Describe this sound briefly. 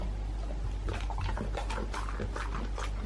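Dog chewing a treat taken from a hand.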